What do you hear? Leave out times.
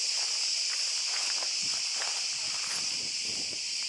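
Steady high-pitched chorus of cicadas, with faint footsteps on dry ground and stone steps underneath.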